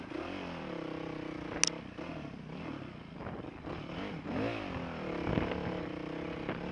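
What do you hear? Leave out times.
Off-road motorbike engine running at low to moderate revs.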